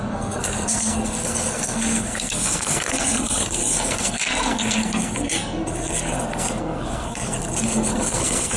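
Sheets of paper rustling and crinkling as they are handled right at the microphone, with scattered sharper crackles, the loudest about two and a half and four and a half seconds in.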